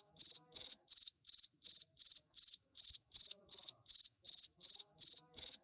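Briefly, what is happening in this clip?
Steady insect chirping, cricket-like: a high pitched chirp repeated in an even, fast rhythm without a break.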